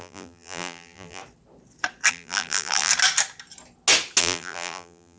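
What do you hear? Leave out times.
Hand rivet gun being worked to set rivets through an aluminum hinge on a snowmobile hood: a run of metallic clicks and clacks.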